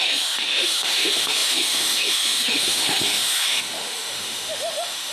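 Onion, tomato and spice masala sizzling loudly in hot oil in a large wok, with the ladle scraping and clicking against the pan as it is stirred. The sizzle starts suddenly and drops off sharply almost four seconds in.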